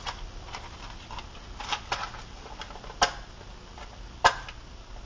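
Matches struck against the side of a matchbox again and again without catching: four sharp scrapes about a second apart, the last the loudest. The matches are failing to light, which is taken as a sign they are old.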